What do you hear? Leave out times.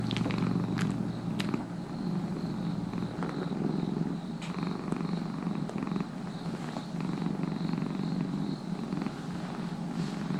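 Domestic cat purring steadily, a soft low rumble.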